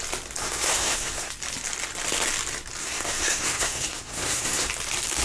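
Plastic bags of diamond-painting drills crinkling and rustling as they are handled and shuffled, in a run of irregular crackles.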